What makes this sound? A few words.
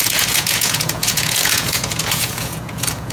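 plastic wrapper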